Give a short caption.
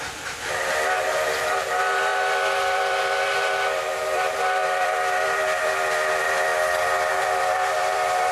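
Steam locomotive chime whistle, Southern Railway 2-8-0 #154, sounding several notes at once in the grade-crossing signal: two long blasts, a short one.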